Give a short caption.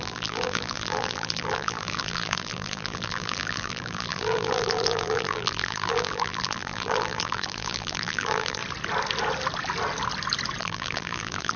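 Water trickling and splashing from a stoneware-jar fountain: a steady spill from the tall jar onto the jar below and into the small pond, with irregular bubbly plops.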